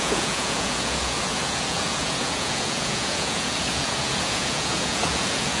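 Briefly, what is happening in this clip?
Shallow water rushing steadily over a concrete spillway, a constant even hiss of flow.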